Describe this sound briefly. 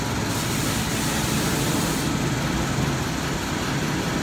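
Steady urban background rumble of traffic and nearby industry.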